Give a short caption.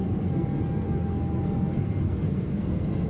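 Boeing 777-300ER's GE90 turbofan engines spooling up to takeoff thrust, heard inside the economy cabin.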